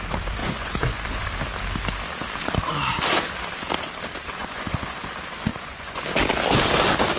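Heavy rain falling steadily on gravel and camping gear. Through it come sharp knocks and clatter as pieces of firewood and gear are snatched up, the loudest a little past halfway.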